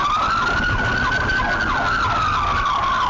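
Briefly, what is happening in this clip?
Police siren wailing: each cycle rises quickly.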